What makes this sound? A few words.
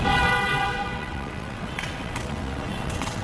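car horn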